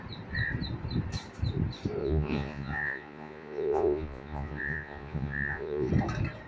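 Domestic pigeons cooing several times, with short, high bird chirps repeating between the coos.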